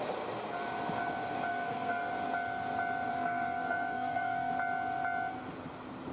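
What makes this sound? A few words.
train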